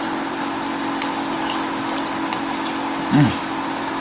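Steady low hum of room background with a few faint clicks, and a brief closed-mouth 'mm' of appreciation near the end.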